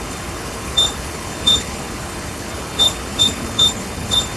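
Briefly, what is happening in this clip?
DS203 pocket oscilloscope beeping as its buttons are pressed: seven short, high single-tone beeps at irregular intervals, each one a key press acknowledged.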